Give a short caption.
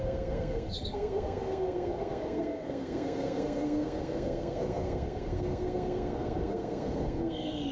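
Electric go-kart motor whining, its pitch rising and falling as the kart speeds up on straights and slows for corners, over a steady rumble of hard tyres on a concrete floor.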